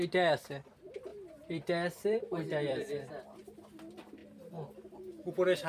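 Domestic pigeons cooing in the loft, repeated low warbling calls.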